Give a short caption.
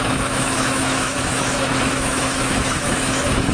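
Agronic MR 1210 round baler-wrapper running steadily, driven from its tractor, as it wraps a round silage bale in stretch film; a continuous machine hum at a constant pitch.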